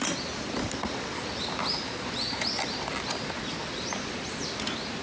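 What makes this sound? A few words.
cookware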